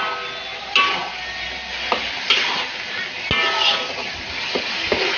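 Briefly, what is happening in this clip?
Rendang spice paste and turmeric leaves sizzling in oil in a metal wok, cooked to the stage where the oil has separated from the paste.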